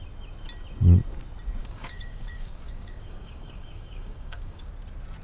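Steady, high-pitched chorus of insects, with a short grunt-like voice sound about half a second in and a few faint clicks.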